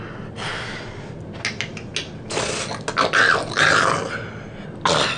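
A person's voice making animal-like growls and grunts in place of words, in several breathy bursts. The loudest stretch comes a little past halfway, and a short sharp one comes near the end.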